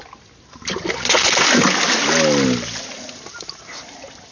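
Bass splashing in shallow pond water as it is released from the hand and kicks free: a sudden splash about half a second in, lasting about two seconds.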